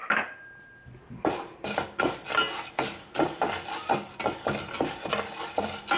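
A knock just after the start. Then, from about a second in, a spatula stirs and scrapes urad dal as it dry-roasts in a stainless steel pan, the dry lentils rattling against the metal in quick, repeated strokes.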